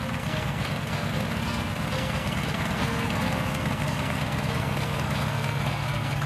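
Cessna 195's seven-cylinder Jacobs radial engine idling steadily on the ground with the propeller turning, a deep, evenly pulsing run.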